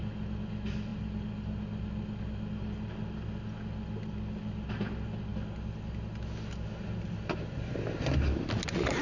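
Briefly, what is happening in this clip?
Rear-loader garbage truck running steadily with its hydraulic packer compacting trash in the hopper.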